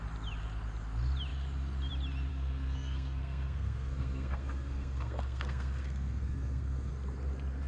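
A steady low drone runs throughout and gets louder about a second in. A few short, high, falling bird chirps come over it early on, and a scatter of faint clicks falls in the middle.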